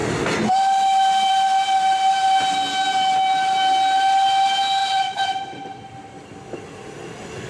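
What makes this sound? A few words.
train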